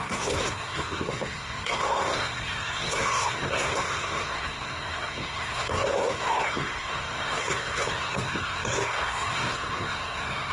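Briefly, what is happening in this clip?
Pork and taro chunks sizzling in an aluminium wok while a metal ladle stirs them.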